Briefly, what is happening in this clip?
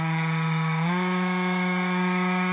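Electric motor and propeller of a foam RC plane heard from its onboard camera, running steadily.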